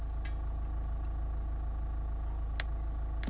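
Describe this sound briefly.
Steady low rumble of a moving car heard from inside the cabin, engine and road noise together.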